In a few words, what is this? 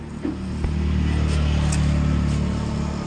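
vehicle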